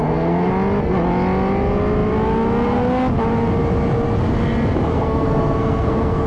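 Kawasaki sportbike's engine accelerating hard, heard from the rider's seat: revs rise and drop at upshifts about half a second in and about three seconds in. It then holds steady revs at cruising speed, over steady wind rush.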